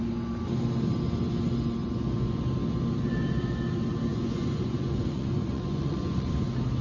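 Hydraulic scrap metal baler's power unit running with a steady low hum and drone as its cylinders swing the hopper lid closed over the aluminum scrap. It gets a little louder about half a second in.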